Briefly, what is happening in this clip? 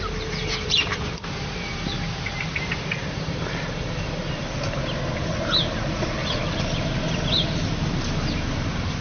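Young silkie chickens giving short, high calls and soft clucks while they forage.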